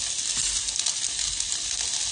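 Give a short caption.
Meat skewers sizzling on a wire grill basket over charcoal embers: a steady high hiss with scattered sharp pops and crackles.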